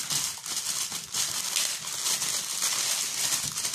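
Clear plastic packaging crinkling and rustling continuously as it is squeezed and pulled open by hand.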